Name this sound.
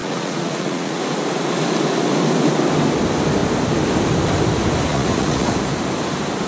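ocean waves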